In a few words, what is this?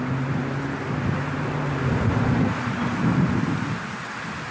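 car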